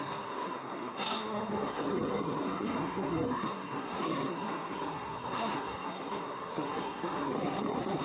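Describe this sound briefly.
Railway crane rolling slowly along the track, its steel wheels rumbling and clanking on the rails.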